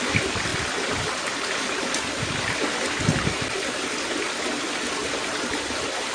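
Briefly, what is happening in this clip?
Creek water running steadily over rocks, a constant rushing trickle.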